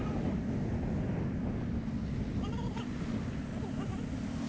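Motorcycle running steadily while riding, under a heavy rush of wind noise on the microphone.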